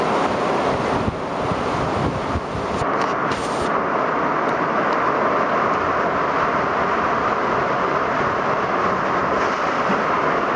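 Loud, steady rush of water on a river rapids raft ride, with a low, uneven rumble of air buffeting the microphone.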